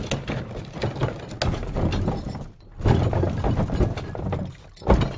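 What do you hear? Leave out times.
Loaded wooden covered wagon rolling over a rough, rocky road, its wheels and body clattering and knocking irregularly.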